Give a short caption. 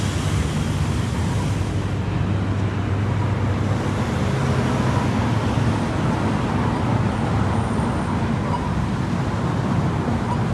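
Road traffic on a city street: a steady low engine rumble.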